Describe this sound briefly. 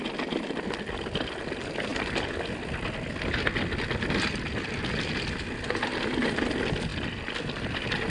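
Electric mountain bike ridden over rocky dirt singletrack: a steady rumble of tyres on loose stones, with the bike rattling and knocking over bumps throughout.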